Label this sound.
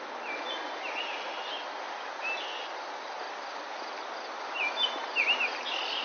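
birds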